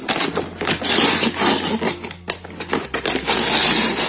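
Paper wrapping being torn and crumpled by hand off a cardboard multi-shot firework box. It comes as a run of loud rips and rustles with brief pauses, and stops shortly before the end.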